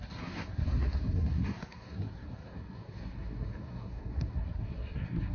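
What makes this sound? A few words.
ball kick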